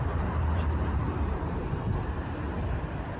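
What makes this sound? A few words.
jet engine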